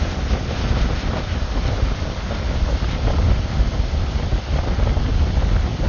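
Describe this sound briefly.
Wind buffeting the microphone on a moving pontoon boat, a steady low rumble over the hum of its outboard motor and water rushing past the hull.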